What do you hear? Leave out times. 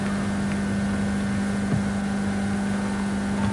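Steady electrical hum over an even hiss, with a few faint clicks.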